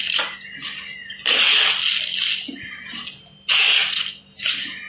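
A few short gritty rustles as spoonfuls of granulated sugar are tipped from a plastic spoon onto flour in a bowl, the spoon scraping and the grains pattering into the flour.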